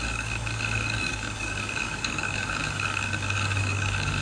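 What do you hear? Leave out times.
iBook G4 laptop's disk drives running as it boots into the Mac OS X Tiger installer.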